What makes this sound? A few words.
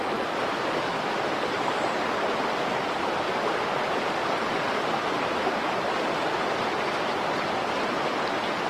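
river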